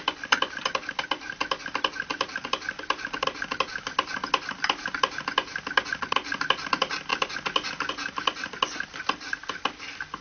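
Antique Willcox & Gibbs single-thread chain-stitch sewing machine running, a rapid, even clicking at several stitches a second.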